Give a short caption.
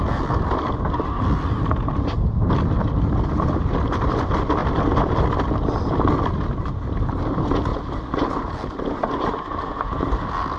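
Orbea Wild FS H25 electric mountain bike ridden along a dirt singletrack: steady wind rumble on the microphone and tyre noise, with frequent small clicks and rattles from the bike over rough ground.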